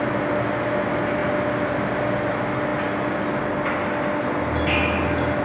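Induction pipe-hardening line running: a steady machine noise with a constant two-note hum, and a few short clicks and a brief low rumble about four and a half seconds in.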